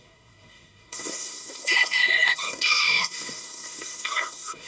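Kitchen tap turned on, water running into the sink for about three and a half seconds, then shut off abruptly. Two short high squeaky tones sound over the running water in the middle.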